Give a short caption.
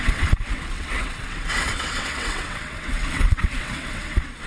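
Snowboard sliding down a groomed ski run, its edges scraping the snow in swells with each turn, with wind rushing over the GoPro's microphone and a few sharp knocks.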